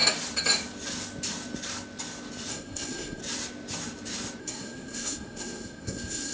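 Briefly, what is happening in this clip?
A wooden spatula stirring and scraping dry white sesame seeds around a nonstick frying pan while they dry-roast.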